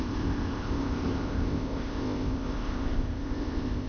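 John Deere 4630's turbocharged six-cylinder diesel running steadily under load, pulling a chisel plow, heard from inside the cab as an even, unbroken drone.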